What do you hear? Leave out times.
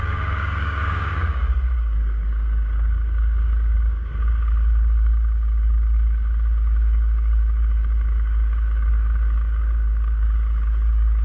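Paramotor engine running steadily in flight.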